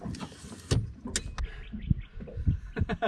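Folding camp table with a plastic top and metal legs being unfolded and set up: a run of irregular knocks and clicks from its frame and legs, with a few short squeaks near the end.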